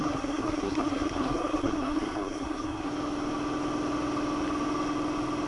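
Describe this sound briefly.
Small two-stroke engine of a TVS Champ moped running steadily at idle with an even, unchanging pitch, running again after its carburetor was cleaned and fixed.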